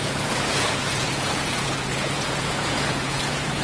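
Choppy seawater washing and splashing over shoreline rocks, with a steady low hum underneath.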